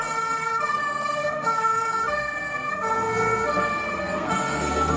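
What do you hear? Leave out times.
An LF8/6 fire engine approaches.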